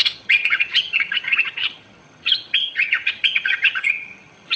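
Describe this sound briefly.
Bulbuls (merbah lekir), a caged decoy and a wild bird, trading calls in short bursts of quick chattering notes.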